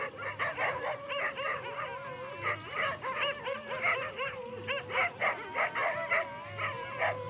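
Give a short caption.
A group of dogs barking and yapping rapidly and continuously, with drawn-out, wavering cries mixed in.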